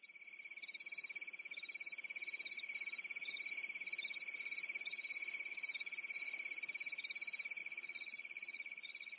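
A night chorus of calling insects and frogs: a dense, steady, high-pitched trilling that starts suddenly out of silence.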